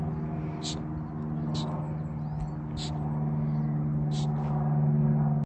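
A steady, low mechanical hum, like an engine running, with a few short, sharp high clicks over it. It cuts off suddenly about three-quarters of the way through, leaving near silence.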